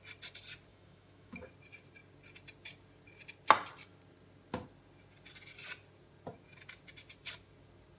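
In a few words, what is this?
knife peeling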